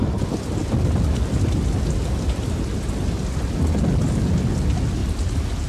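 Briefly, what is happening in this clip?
Heavy, steady rain-like rushing noise with a deep rumble underneath.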